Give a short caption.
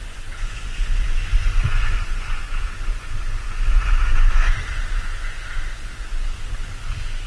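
Skis hissing and scraping over packed snow, swelling and fading several times, over a steady low wind rumble on the camera microphone.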